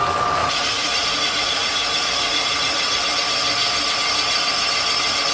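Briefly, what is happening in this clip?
Rottler cylinder boring bar running, its cutter boring out a cast-iron small-block Chevy cylinder for oversize pistons.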